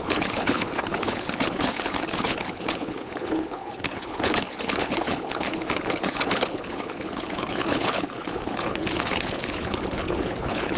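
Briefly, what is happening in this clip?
Downhill mountain bike riding a rough trail, heard through a camera mounted on the bike: a steady rush of tyre and wind noise with frequent rattles and knocks as the bike bounces over the ground.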